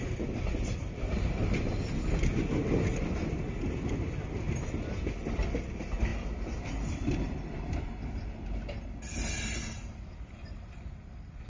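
ICF passenger coaches rolling past close by, a loud rumble with wheels clattering over the rail joints. There is a brief high-pitched burst of noise about nine seconds in. After that the rumble fades as the last coach moves away.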